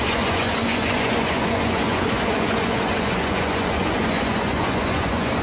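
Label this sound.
freight train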